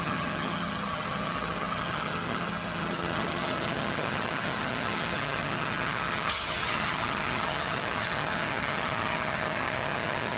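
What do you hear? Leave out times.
Heavy diesel engines of snow-removal machinery running steadily: a snowblower throwing snow into a dump truck.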